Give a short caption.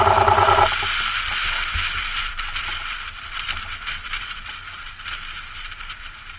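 Small waves lapping and splashing against shoreline rocks, with gulls calling over the water.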